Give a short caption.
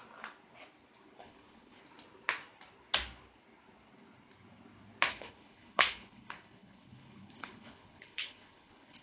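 Irregular sharp cracks and creaks from the plastic casing of a closed Samsung notebook computer flexing under a person's shifting weight as it is stood on.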